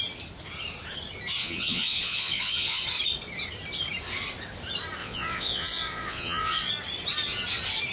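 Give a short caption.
Several birds chirping and squawking.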